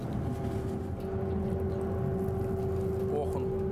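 A steady mechanical hum with one constant mid-pitched tone over a low rumble; the tone becomes clearer about a second in.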